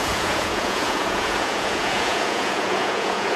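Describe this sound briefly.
Marine One, a Sikorsky VH-3D Sea King twin-turbine helicopter, lifting off and flying away.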